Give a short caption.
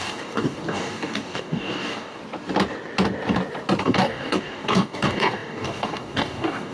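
Household objects being handled in a small room.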